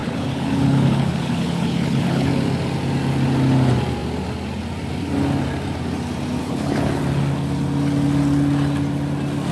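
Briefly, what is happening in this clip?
Massey Ferguson 9500 Smart tractor's diesel engine running under load as it drives a Lemken Spinel flail mulcher through a heap of dry crop leaves. The engine note holds steady while the loudness swells and eases.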